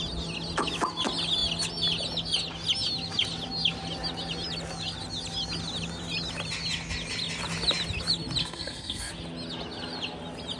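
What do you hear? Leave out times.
A brood of chicks peeping continuously, many short high-pitched calls overlapping.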